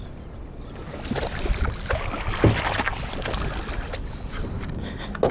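Water splashing as a gaffed kingfish thrashes beside a small boat, with one sharp knock near the end.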